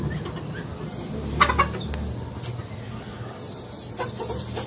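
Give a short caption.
Chickens clucking in the background.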